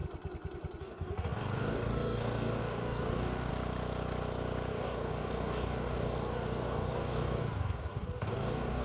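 Honda Activa 5G scooter's 110cc air-cooled four-stroke single-cylinder engine, heard at the exhaust. It idles with an even putter, is revved up about one and a half seconds in and held at steady revs, then eases off briefly about three quarters of the way through before revving again. The exhaust note is smooth rather than bassy.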